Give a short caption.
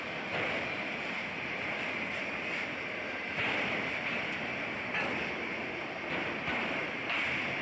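Freight train of autorack cars passing at speed: a loud, steady rushing of wheels on rail.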